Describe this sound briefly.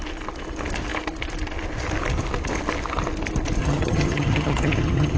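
Mountain bike rolling down a loose gravel track: tyres crunching over stones and the bike rattling with constant small clicks, over a low rumble of wind on the action camera's microphone.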